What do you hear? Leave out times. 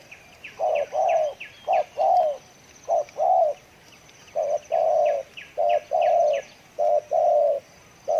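Spotted dove giving its bow-coo ('gù').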